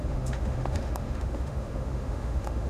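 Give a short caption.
Airliner cabin noise during the landing rollout: a steady engine and airflow rumble as the aircraft slows on the runway.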